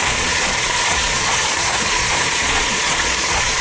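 Chicken pieces frying in vegetable oil in a pot, with a steady sizzle as they are stirred.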